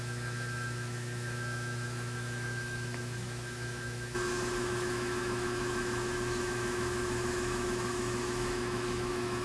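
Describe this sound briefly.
Steady electrical hum with several fixed tones.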